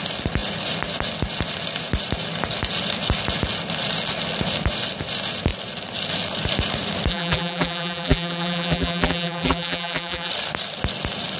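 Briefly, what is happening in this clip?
Stick (MMA) welding arc burning a 4 mm LB-52U low-hydrogen electrode at about 157 A from an IGBT inverter welder. It gives a steady crackling sizzle with frequent sharp pops as the arc runs without a break.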